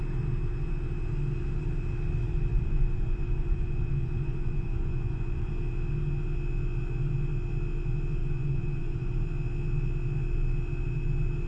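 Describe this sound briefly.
Solaris Urbino 12 Hydrogen fuel-cell electric bus running: a steady low rumble with a constant high whine and a lower hum above it, holding the same pitch throughout.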